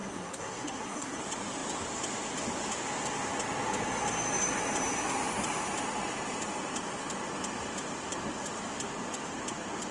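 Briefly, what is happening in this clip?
Steady rain-and-engine noise inside a stopped car's cabin on a flooded road.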